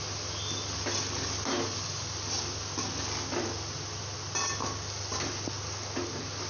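Metal spatula scraping and clinking against an aluminium kadai as soya chunks with spice powder are stirred, in irregular strokes over a steady low hum.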